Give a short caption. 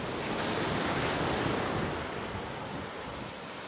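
Small waves breaking and washing up a sandy beach.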